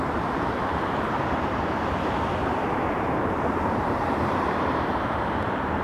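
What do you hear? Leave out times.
Steady city traffic noise.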